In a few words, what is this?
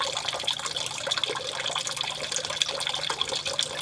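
spring water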